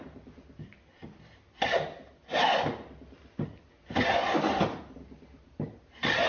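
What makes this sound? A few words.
hand plane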